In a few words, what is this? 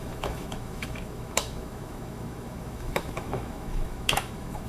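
computer keyboard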